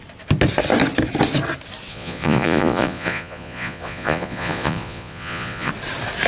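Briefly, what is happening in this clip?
Handling noise from a camera being moved about in an engine bay: scattered knocks, scrapes and rustles against plastic covers and hoses. No engine is running.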